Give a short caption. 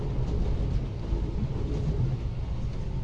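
JR 113 series 0-subseries electric train running on the line, heard from inside the car: a steady low rumble of wheels and car body, with irregular clatter over rail joints.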